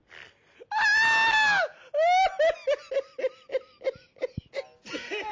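A loud, high-pitched scream, held for about a second, starts about half a second in and drops away at its end. A rising yelp then runs straight into a quick string of short laughs, about five a second.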